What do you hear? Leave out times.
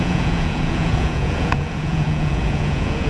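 Kawasaki Ninja ZX-10R inline-four engine running under way, with wind rushing over the microphone.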